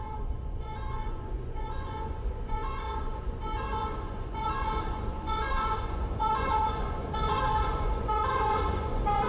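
Emergency vehicle siren on the street below, sounding in short repeated notes about twice a second and growing louder as it approaches, over a low rumble of city traffic.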